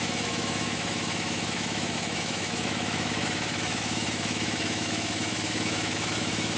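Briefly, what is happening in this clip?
Band sawmill running with a steady, unchanging drone as its blade cuts lengthwise through a large log.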